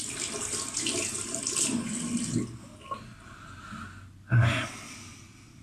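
Water running from a tap into a sink for about three seconds, then stopping. About four and a half seconds in, one short loud thump.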